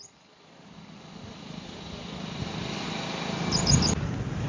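Outdoor ambience fading in: a steady low rumble that grows louder, with a small bird chirping a quick three-note call at the start and again about four seconds in.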